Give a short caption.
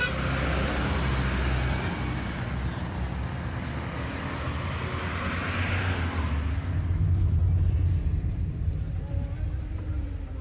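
Street traffic.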